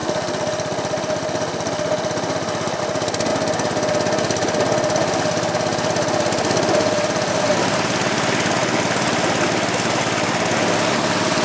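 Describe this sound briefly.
Small motorboat's engine running steadily as the boat gets under way, with a strong, even drone.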